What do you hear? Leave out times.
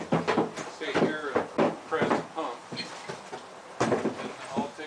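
Indistinct voices of people talking, broken by a few sharp knocks.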